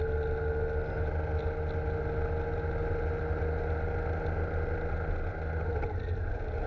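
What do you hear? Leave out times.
BMW K1600 GTL inline-six engine running at a steady cruise, with wind rushing over the bike-mounted camera.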